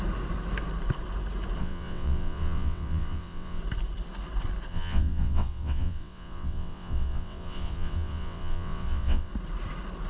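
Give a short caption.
Wind rushing over the microphone and the rumble and rattle of a mountain bike rolling down a rough gravel and dirt track, with occasional sharp knocks from bumps and stones.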